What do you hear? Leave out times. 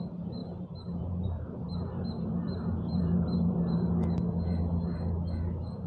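Plastic craft wire rustling and rubbing as it is pulled and knotted by hand, over a low steady hum.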